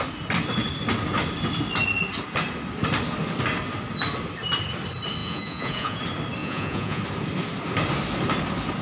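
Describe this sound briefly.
Freight train of covered goods wagons rolling past on the adjacent track, heard through an open coach window. The wheels clatter over the rail joints in a steady run of clicks over a rumble.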